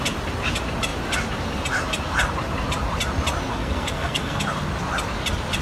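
Scattered short calls from birds in an egret nesting colony, over a rapid, steady ticking and a constant low rumble.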